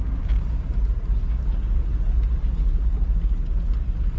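Low, uneven rumble of wind buffeting the camera's microphone as it moves.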